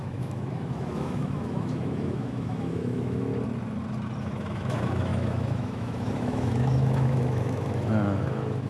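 Motorcycle engine running at low, steady speed in slow traffic, a constant low hum that swells slightly near the end, with other vehicles' engines close by.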